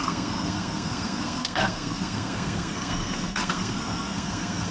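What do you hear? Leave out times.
Chicken and vegetable stir fry sizzling steadily in a pan over a low, even hum.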